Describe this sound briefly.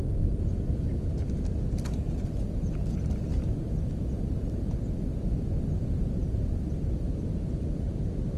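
Steady low rumble of wind buffeting the camera's microphone.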